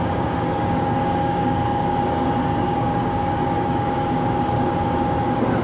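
Mori Seiki SL-75A CNC lathe's spindle and three-speed gearbox running steadily at 750 RPM in high range, a steady mechanical whine. About five and a half seconds in, the whine starts falling in pitch as the spindle winds down.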